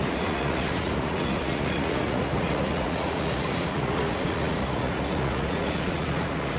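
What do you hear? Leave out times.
Southern Pacific freight cars rolling past at speed, a loud rumble of steel wheels on rail with high-pitched wheel squeal coming and going.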